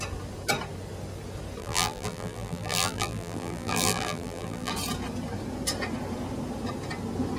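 Scattered metallic clinks and scrapes, about one a second, some with a short ring. They come from a bolted bracket on a solar tracker mount's steel tube being loosened and shifted by hand.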